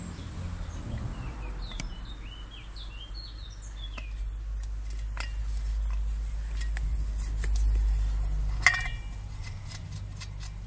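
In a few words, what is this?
birds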